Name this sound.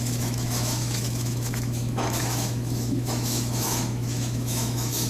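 hum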